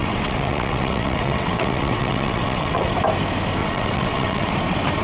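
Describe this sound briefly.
Nissan Elgrand's 3.5-litre V6 idling steadily, with a few sharp clicks as the bonnet release and latch are worked.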